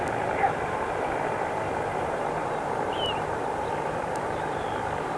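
Steady outdoor background noise with a couple of faint, short bird chirps, one about half a second in and another around the middle.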